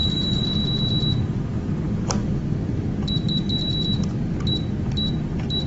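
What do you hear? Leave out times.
Key beeps from a screwdriver's setting remote controller.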